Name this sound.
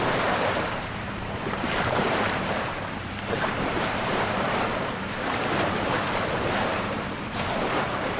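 waves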